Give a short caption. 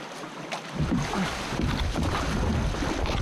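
River rapid rushing past a kayak, with paddle splashes.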